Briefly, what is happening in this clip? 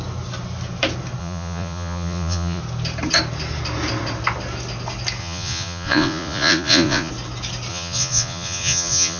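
Scattered light metallic clicks and clinks of hand work at a lathe's four-jaw chuck, handling the workpiece, jaws and tools, over a steady low hum.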